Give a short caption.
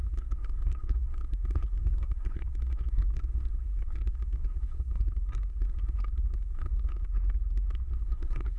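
Car driving along a slushy, icy road, heard from a camera mounted on its hood: a steady low rumble of wind and road noise.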